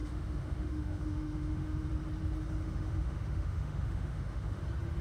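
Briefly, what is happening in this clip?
Motor vehicle running.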